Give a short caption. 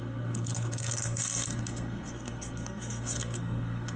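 Scissors snipping open a foil Pokémon booster pack, crinkling the foil.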